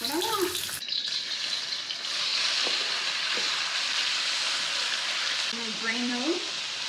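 Marinated pork pieces sizzling steadily in a hot carbon-steel wok as they are tipped in and spread around with a fork, with a couple of light taps of the utensil about three seconds in.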